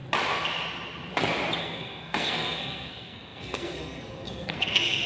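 Badminton rackets striking the shuttlecock during a rally, three sharp hits about a second apart, each ringing on in the echo of a large hall.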